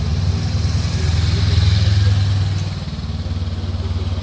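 Honda CL500 motorcycle's parallel-twin engine running at low revs as the bike weaves through a cone slalom and passes by. It grows louder to a peak about two seconds in, then fades as the bike moves away.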